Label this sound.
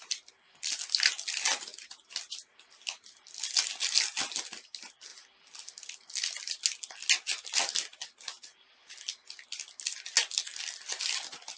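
card pack wrapper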